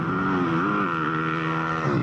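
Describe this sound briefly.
Motocross dirt bike engines running around the track, their pitch rising and falling again and again as riders rev and shift. A steady high whine runs underneath throughout.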